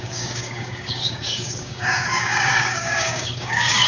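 A rooster crowing: one long, slowly falling call that starts about halfway through and runs on to the end, over a steady low hum.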